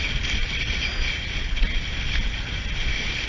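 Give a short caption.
Wind rumbling and buffeting on the microphone of a camera worn by a skijoring skier. Beneath it, cross-country skis hiss steadily as they glide over packed snow, with scattered light clicks.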